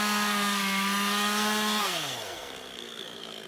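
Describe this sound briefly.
Stihl two-stroke chainsaw idling.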